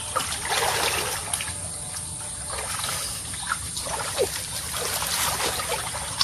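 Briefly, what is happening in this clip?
Shallow stream water sloshing and trickling as several people wade and grope with their hands in the muddy streambed for freshwater mussels, with small irregular splashes throughout.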